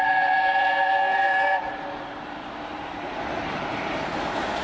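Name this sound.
steam locomotive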